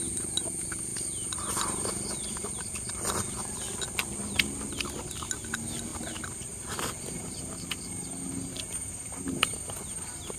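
Eating with chopsticks from a plastic container: scattered light clicks and taps, over a steady high-pitched whine and faint outdoor animal calls. A dull thump comes near the end.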